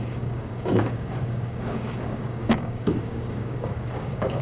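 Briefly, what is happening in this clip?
Room tone with a steady low hum, broken by a few sharp clicks and knocks of things being handled.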